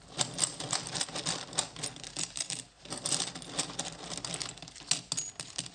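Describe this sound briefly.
Old metal coins clinking.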